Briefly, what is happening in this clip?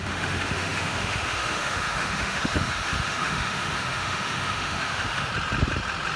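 A 6.6-litre Duramax turbo-diesel V8 idling steadily, heard from above the open engine bay.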